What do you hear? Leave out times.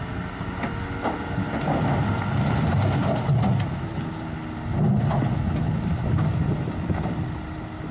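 Heavy diesel tipper dump truck backing up.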